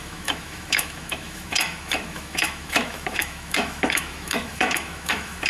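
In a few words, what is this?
shop press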